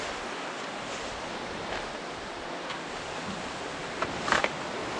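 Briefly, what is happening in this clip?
Sea swell washing against the rocks below.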